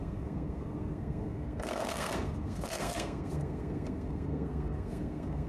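A deck of playing cards being riffle-shuffled by hand on a felt table: two short riffles about a second apart, over a steady background hum.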